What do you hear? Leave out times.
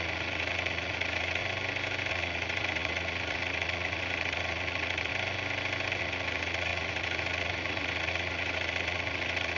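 Mixer running steadily, its motor giving a constant, unchanging drone.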